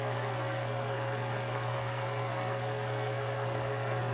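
Metal lathe running at a steady speed, its four-jaw chuck spinning: a constant motor hum with an even whirring noise over it.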